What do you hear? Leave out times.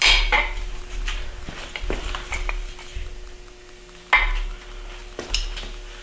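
Metal clanks and clinks as aluminum pistons on their connecting rods are pushed out of a Farmall Super M engine block's cylinders and pulled free, with a few sharp knocks.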